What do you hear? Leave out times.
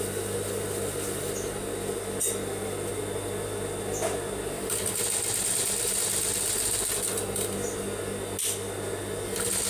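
Sewing machine running continuously as it topstitches fabric.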